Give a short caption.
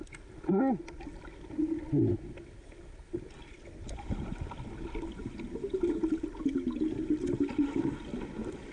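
Muffled underwater sound picked up by a submerged camera: a low, churning water noise from the diver moving through the water.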